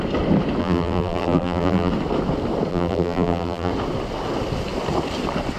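A Beta 200RR dirt bike skidding down a steep slope of loose dirt and rocks, with a dense, continuous crunching and scraping of tyres and gravel. Wind rushes on the helmet-camera microphone.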